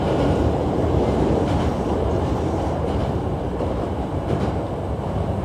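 Hankyu electric commuter train running over a steel truss bridge, heard from inside the front of the car: a steady rumble of wheels on rail, with a few faint clicks from the track.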